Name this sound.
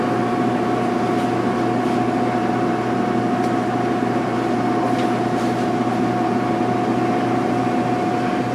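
machine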